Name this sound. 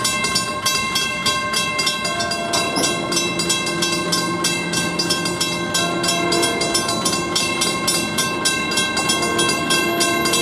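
crossing bell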